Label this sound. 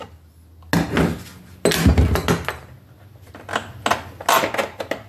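electric ratchet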